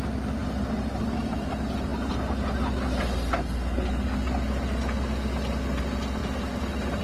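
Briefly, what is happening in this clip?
Komatsu PC130 hydraulic excavator's four-cylinder diesel engine idling steadily.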